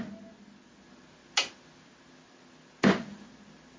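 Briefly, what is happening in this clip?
Pioneer Rando 2000 stereo receiver giving seven sharp pops, irregularly spaced, as its power is switched, the pop on startup, with a faint steady low hum underneath.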